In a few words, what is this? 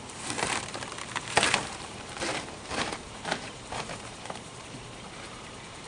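rustling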